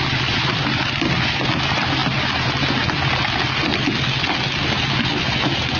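A fishing boat's engine running steadily under a constant rush of water and wind noise.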